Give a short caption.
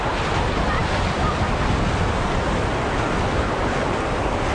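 Sea water churning and splashing around legs wading knee-deep through small waves, with wind on the microphone: a steady, even wash of noise.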